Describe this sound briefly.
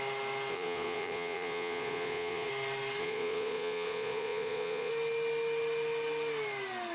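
DeWalt benchtop thickness planer running with a steady high whine.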